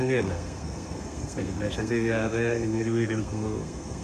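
Crickets chirping steadily, a continuous high-pitched trill under a man's voice.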